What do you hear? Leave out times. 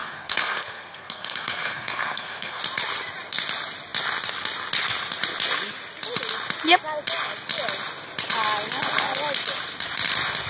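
Fireworks crackling: a dense, continuous run of rapid sharp pops from crackle-effect stars and comets.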